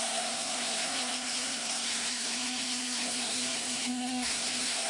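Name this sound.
CNC router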